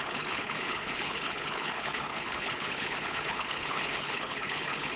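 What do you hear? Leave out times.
Electric motor of a manual tile-making machine running under load.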